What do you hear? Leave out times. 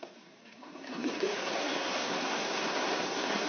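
Sewing machine stitching down a folded sleeve hem.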